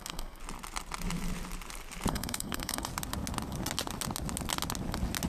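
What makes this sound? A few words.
campfire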